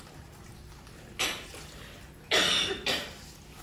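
A person coughing: one short cough, then a louder pair of coughs about a second later, over a low steady room hum.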